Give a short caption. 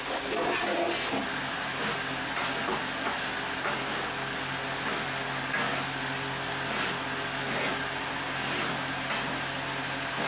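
A steady machine hum runs throughout, with scattered light knocks and scrapes as sourdough loaves are moved around on the floor of a wood-fired brick oven with a peel.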